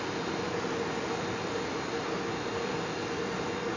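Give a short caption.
Steady machinery drone aboard a ferry under way, with one constant hum and a rush of wind and water noise.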